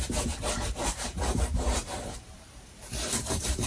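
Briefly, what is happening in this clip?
Paintbrush rubbing and scrubbing paint across a large canvas in quick repeated strokes.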